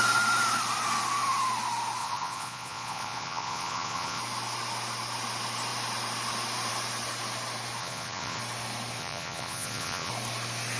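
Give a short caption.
Steady rush of air and media into the 3-inch hose of a 25 hp industrial central vacuum as the nozzle sucks shot blast media out of a metal bucket. There is a constant low hum under it, and the sound surges louder several times.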